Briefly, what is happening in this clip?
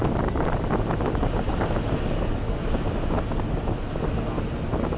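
Bus driving along a winding mountain road, heard from a window seat: loud, steady wind buffeting the microphone over the engine and road noise, with frequent small rattles and knocks.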